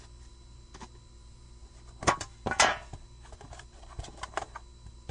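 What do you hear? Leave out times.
A trading-card box and its tin case being handled and opened: scattered clicks, taps and short rustles, with a few louder clusters, over a steady background hum.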